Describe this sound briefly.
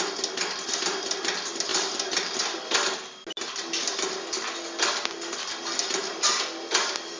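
CNC 2D wire bending machine feeding and bending steel wire. A hum comes and goes while a rapid clatter of clicks runs throughout, with a few louder sharp clicks.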